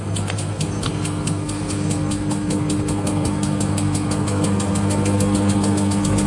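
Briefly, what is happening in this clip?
Miele W1 front-loading washing machine's drum speeding up into a spin.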